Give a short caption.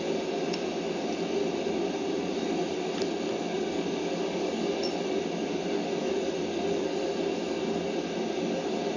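Steady roar of a gas forge's burners.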